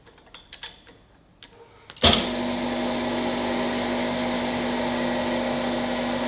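A few light clicks, then a crankshaft grinding machine's workhead drive is switched on by push-button about two seconds in. It turns the clamped crankshaft with a steady hum and is switched off near the end, winding down. The crankshaft is being spun to check its runout on a dial gauge while it is trued in the chuck.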